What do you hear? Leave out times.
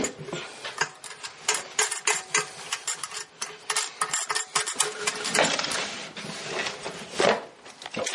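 Irregular metallic clicks, clinks and scraping as a washer and nut are fitted onto a toilet's closet bolt and snugged down to hold the bowl to the floor.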